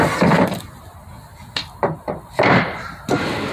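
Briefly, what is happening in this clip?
Solid alder table leaves knocking and sliding against the table frame as they are pulled out and handled, in sharp irregular knocks. A bird caws harshly in short series at intervals.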